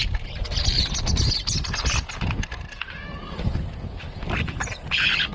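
Common starlings, adults and brown juveniles, squawking harshly at very close range, with bursts of calls about a second apart. Under the calls, feet scrabble and wings flap against the feeder.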